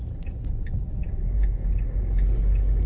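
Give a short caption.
Car cabin noise while driving slowly: a steady low rumble from the engine and tyres on the road, with scattered light clicks.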